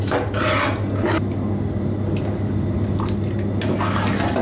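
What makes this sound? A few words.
stirring pot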